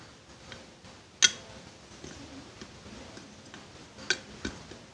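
Sharp clicks of slate pencil pieces against a stainless steel bowl as they are picked out by hand: one loud click with a brief metallic ring about one and a half seconds in, two more a little before the end, and fainter ticks between.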